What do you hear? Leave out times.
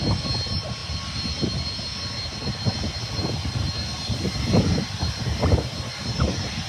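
Distant jet airliner engines running with a steady low rumble and a thin high whine, broken by uneven gusts of wind on the microphone.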